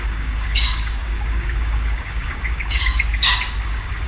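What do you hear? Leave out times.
Muntjac deer barking.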